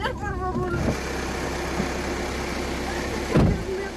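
Steady rushing noise with one heavy thump near the end: a van's door slammed shut as a passenger climbs out.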